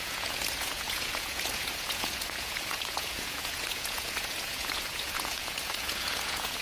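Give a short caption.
Steady rain, heard as many small separate drop ticks over a soft even hiss.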